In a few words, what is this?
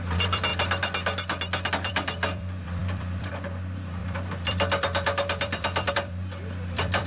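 hydraulic breaker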